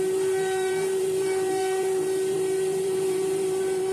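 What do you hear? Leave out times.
CNC router spindle running with a steady high whine while its small bit carves a design into a wooden board, with a rough cutting noise underneath.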